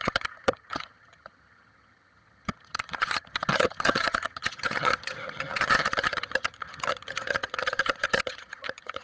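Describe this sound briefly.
Heavy typhoon rain and gusting wind hitting the camera's microphone.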